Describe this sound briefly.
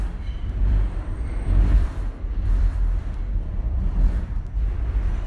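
R46 subway car running at speed, heard from inside the car: a loud, steady low rumble of wheels on rail.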